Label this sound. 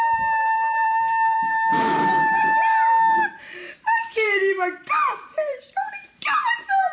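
human voice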